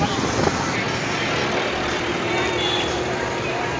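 Street traffic noise of motorbikes and scooters passing, with people's voices in the crowd.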